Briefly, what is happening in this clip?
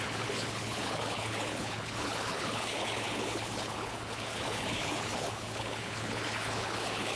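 Small lake waves lapping on a gravel shore.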